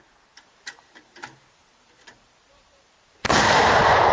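A few faint clicks, then, about three and a half seconds in, a single shot from an FH70 155 mm towed howitzer: a sudden loud blast that fades slowly.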